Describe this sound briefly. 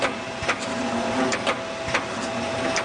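Automatic feed drill, drive and rivet machine running a part through a wooden board: constant clattering and clicking over a steady tone.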